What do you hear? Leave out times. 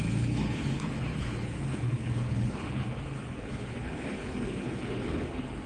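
Freight elevator running.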